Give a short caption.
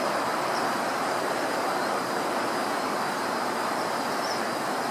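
Shinkansen train pulling away from the station at low speed: a steady rumble of wheels and running gear that eases slightly as it recedes.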